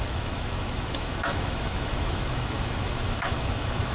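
Two sharp clicks, about two seconds apart, from the detented rotary TIME/CM time-base selector of a Leader LBO-508A oscilloscope being turned, over a faint steady hiss.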